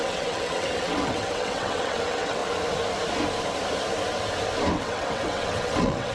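Southern Railway Q1 0-6-0 steam locomotive moving slowly with a steady hiss of steam, and a few low thumps in the last couple of seconds.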